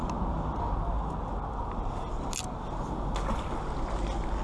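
Steady low outdoor rumble with a few small clicks, and one sharp click about two and a half seconds in.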